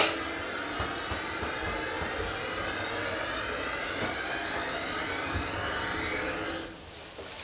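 KONE-modernised hydraulic elevator travelling between floors: a steady mechanical hum and whine from its drive, with a sharp knock just after the start. The hum stops about six and a half seconds in as the car comes to rest.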